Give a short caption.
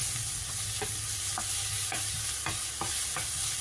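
Shredded fresh ginger sizzling in a pan while a wooden spatula stirs it, knocking and scraping against the pan about a dozen times at irregular moments.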